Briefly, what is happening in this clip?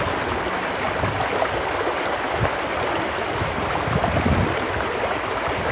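Shallow trout stream rushing and splashing steadily over rocks in a riffle.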